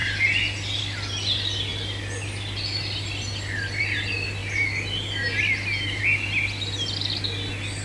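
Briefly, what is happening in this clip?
Many small birds chirping and singing at once: a dense, unbroken chorus of short high chirps and trills, over a steady low hum.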